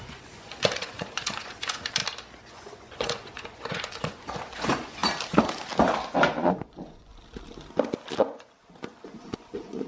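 A dog eating dry kibble from a plastic slow-feeder bowl: irregular clatter and clicks of kibble and teeth against the plastic ridges, chewing, and the bowl knocking and shifting on the floor.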